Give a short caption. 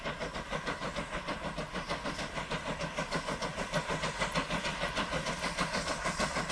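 Heritage train approaching and passing at a distance, a steady running sound with a quick regular beat that grows gradually louder.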